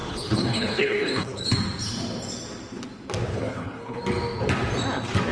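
A basketball bouncing on a gym court amid players' calls and shouts, with short thuds and the echo of a large hall.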